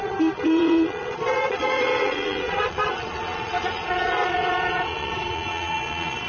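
Many vehicle horns honking at once in city traffic: overlapping long and short blasts at different pitches, with the loudest blast about half a second in. The din dies away near the end.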